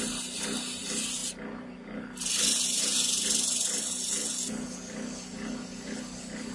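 Metal lathe running with a steady hum and a slight regular pulse while a cloth is pressed against a spinning brass-rimmed disc. The rubbing makes a loud hiss that comes and goes twice, then carries on more softly.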